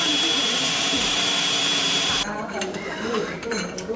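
High-speed stainless-steel grinder running with a steady high whine, grinding pearls into powder. It cuts off abruptly about two and a half seconds in, followed by a few clicks as the lid clamp is handled.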